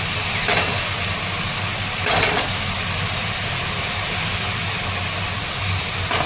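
Stuffed brinjals frying gently in oil in a non-stick kadhai: a faint sizzle over a steady low hum, with three sharp clicks of the spatula against the pan, the loudest about two seconds in.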